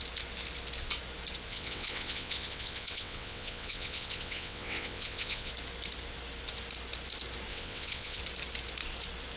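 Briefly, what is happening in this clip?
Typing on a computer keyboard: runs of quick keystrokes with short pauses between them, over a faint steady hum.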